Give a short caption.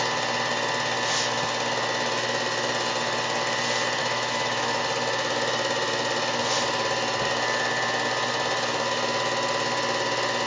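Film projector running: a steady mechanical whir with a constant hum, and a couple of faint ticks early in the reel.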